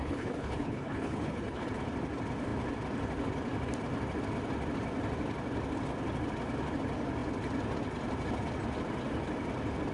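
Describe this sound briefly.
British Rail heritage diesel locomotive engine running steadily.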